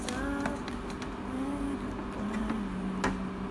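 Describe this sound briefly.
Overhead projector's cooling fan humming steadily, with two sharp clicks.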